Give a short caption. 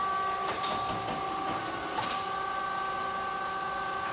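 1973 Warner & Swasey #5 ram-type turret lathe running with a steady hum of several tones, broken by scattered sharp clicks and clunks as its ram turret and levers are worked.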